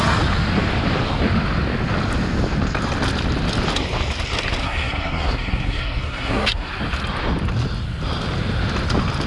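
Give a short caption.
Wind buffeting the camera microphone while a mountain bike rolls fast down a dirt and rock trail, the tyres crunching and the bike rattling and knocking over bumps.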